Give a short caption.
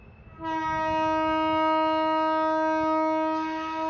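EF64 electric locomotive sounding its horns.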